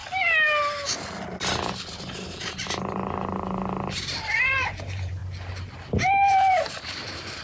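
Metacat 2.0 robotic cat's speaker playing three recorded meows as it is stroked. The first falls in pitch and the last is the loudest, with a brief buzz between them about two and a half seconds in.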